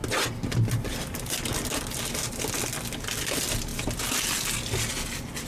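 Plastic wrap crinkling and tearing as a sealed trading-card hobby box is unwrapped and opened, in a dense run of irregular crackles.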